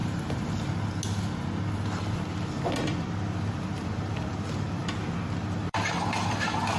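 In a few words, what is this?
spatula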